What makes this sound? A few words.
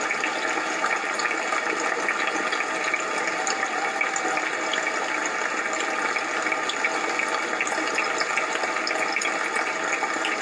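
applause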